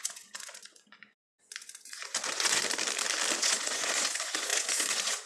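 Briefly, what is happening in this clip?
Crunching of potato chips being eaten and the crinkling of foil snack bags being handled.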